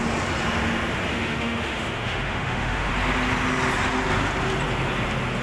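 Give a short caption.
Highway traffic passing close by: heavy trucks, vans, jeepneys, motorcycles and motorcycle tricycles, with engines running and tyre noise.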